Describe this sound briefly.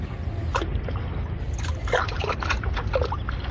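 Water trickling and sloshing.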